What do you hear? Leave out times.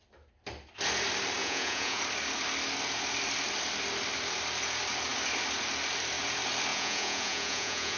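Short bursts of a power tool on the ATV's wheel lug nuts, coming on and off again and again.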